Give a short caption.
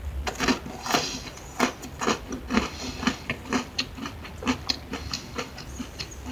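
Close, faint chewing of a crunchy cracker topped with cheese spread.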